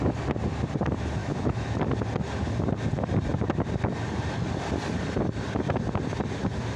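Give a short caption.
Passenger train running at speed, heard at an open window of a sleeper coach: a steady, loud noise of the coach on the track, with wind blowing on the microphone.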